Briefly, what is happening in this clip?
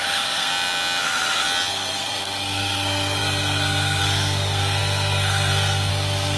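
Kemei electric hair clipper buzzing steadily as it shaves a dog's wet, matted fur.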